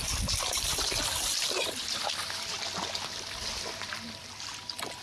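Shallow water sloshing and trickling as bare feet wade through a flooded rice paddy, with a few small splashes.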